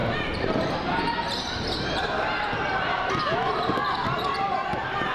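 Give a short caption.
Live sound of an indoor basketball game: many voices of players and spectators calling out over one another, with a basketball bouncing on the hardwood court. It echoes through a large gym.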